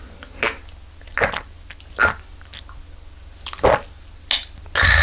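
A man gulping down a shot of soju: several short separate swallowing clicks, then near the end a long breathy exhale after the drink.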